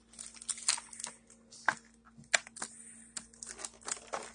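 Plastic blister packaging of a Pokémon card collection box crinkling and crackling in irregular bursts as hands grip and work it open.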